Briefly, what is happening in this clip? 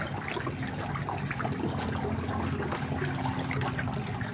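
Water from a koi pond fountain pouring and splashing steadily into the pond, a continuous trickle with small crackling splashes.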